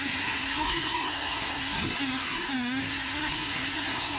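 FPV quadcopter's motors and propellers whining close to the microphone, the pitch dipping and rising with throttle changes, most sharply about two seconds in.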